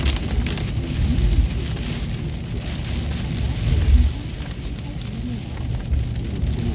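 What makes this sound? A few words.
rain on car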